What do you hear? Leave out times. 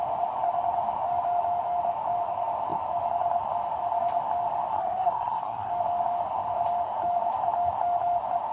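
Morse code (CW) heard on a QCX low-power transceiver's receiver.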